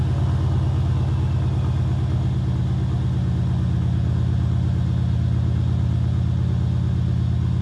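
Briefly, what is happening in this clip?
Mercedes-Benz CLS550's M278 4.7-litre twin-turbo V8 cold-starting through a muffler-deleted exhaust. After a faint click.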